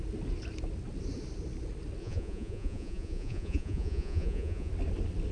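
Steady low wind rumble on the microphone, with a few faint light clicks from a hook remover working a hook out of a small rockfish.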